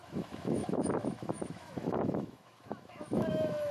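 People talking close by, the words unclear. Near the end a drawn-out tone slides slowly down in pitch.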